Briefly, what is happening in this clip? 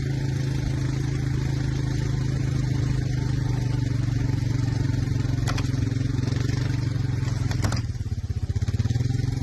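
Small engine of an off-road vehicle towing a roping-dummy sled, running at a steady speed with a low, even hum.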